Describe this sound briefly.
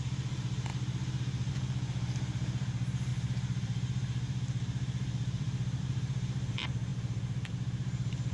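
A steady low engine hum at an even pitch.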